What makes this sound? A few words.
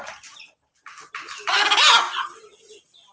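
rooster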